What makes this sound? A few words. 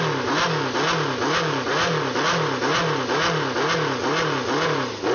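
race car engine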